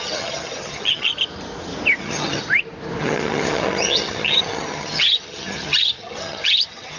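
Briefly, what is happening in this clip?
Leafbird (cucak ijo) singing.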